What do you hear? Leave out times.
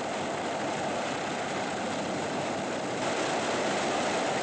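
The four Wright R-3350 radial engines of a Boeing B-29 Superfortress running on the ramp just after start-up: a loud, steady drone of engines and propellers.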